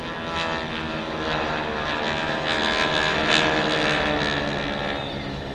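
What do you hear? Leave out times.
Formation of F-16 jet fighters flying low overhead.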